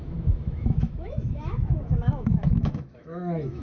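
Indistinct voices talking, over a low uneven rumble.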